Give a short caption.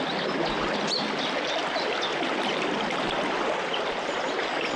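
Swift, high river current rushing past the wading angler: a steady wash of moving water.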